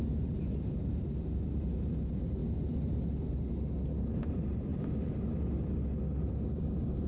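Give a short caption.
Steady, loud rumble of an airliner's engines and airflow heard inside the passenger cabin.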